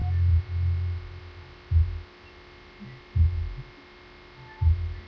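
A few low, muffled thumps, about one every second and a half, over a faint steady electrical hum.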